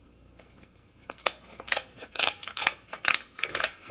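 Kitchen scissors cutting open the shell of a cooked king crab leg: a quick run of sharp snips and cracks that starts about a second in.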